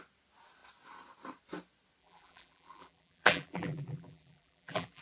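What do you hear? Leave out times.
Hairbrush strokes through long hair: a run of soft, short brushing swishes.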